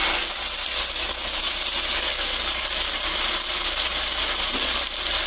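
Chicken breast frying in oil in a pan, a steady sizzle with a brief lull about five seconds in.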